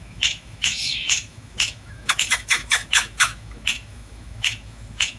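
A series of about fifteen sharp, short clicks at uneven spacing, with a quick run of them about halfway through.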